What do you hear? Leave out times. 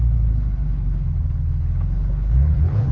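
Air-cooled 3.3-litre turbocharged flat-six of a 1990 Porsche 911 Carrera 4 (964), heard from inside the cabin while driving.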